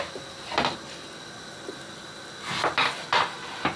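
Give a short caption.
Kitchen knife slicing an aubergine on a wooden chopping board.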